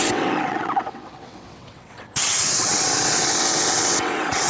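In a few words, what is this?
spray gun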